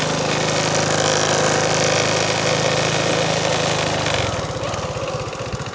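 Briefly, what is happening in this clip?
Small vehicle engine running steadily at low speed, with a fine even pulse and some road noise.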